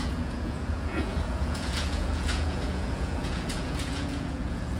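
Background sound of a small restaurant dining room: a steady low rumble with scattered light clicks and clatter.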